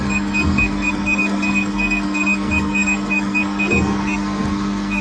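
Short high touchscreen key beeps from a laser cleaning machine's control panel, about four a second, as the red-light offset arrow is tapped repeatedly. They stop about four seconds in, with one more near the end, over the machine's steady low hum.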